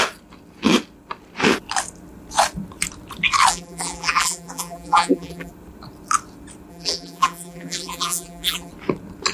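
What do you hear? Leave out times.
Close-miked crunching and chewing of crisp freeze-dried food.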